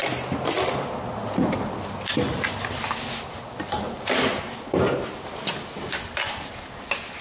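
Irregular metallic clanks and knocks, a dozen or more at uneven intervals, as the cast-iron cylinder head of a Jeep 4.0-litre inline-six is worked loose and lifted off the engine block.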